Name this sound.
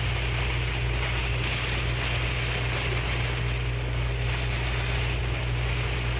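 rain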